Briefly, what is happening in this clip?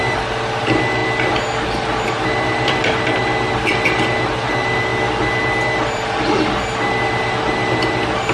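Scattered light clicks and taps of a chartplotter's plastic housing and screen panel being handled, over a steady mechanical hum with a faint repeating on-off tone.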